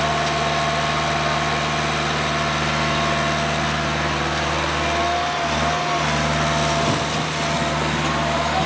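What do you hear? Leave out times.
The diesel engine of farm machinery running steadily at constant speed, a continuous hum of several steady tones that shifts slightly a few times.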